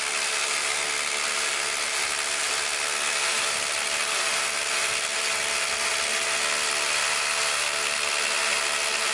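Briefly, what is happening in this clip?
Two rotary hammers, a Makita HR2810 and a Metabo UHE 2850 Multi, hammer-drilling into a concrete block at the same time.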